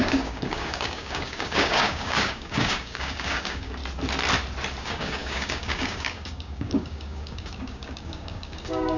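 Crinkling and rustling of a metallic copper-nickel Faraday fabric sheet being folded over by hand, with a few knocks about six and a half seconds in as a meter is set down on it. A brief tone sounds near the end.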